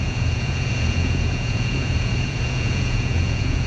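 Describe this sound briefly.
Mi-28 attack helicopter in flight, heard from a camera mounted on its fuselage: the steady noise of its rotors and twin turboshaft engines, a low drone with a high whine over it, unchanging throughout.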